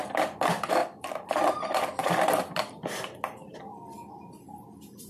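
Plastic screw lid of an insulated thermos jug of hot tea being twisted shut by hand: a quick run of clicks and scrapes that stops about three seconds in, leaving only a faint steady hum.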